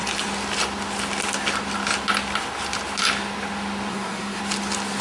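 A small plastic zip bag crinkling as it is handled and emptied, with scattered light clicks of small metal valve parts knocking together and onto a wooden bench; a steady low hum runs underneath.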